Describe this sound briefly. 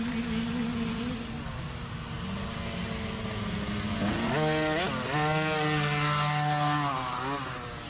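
Small micro-class youth dirt bike engines. They start as a steady drone.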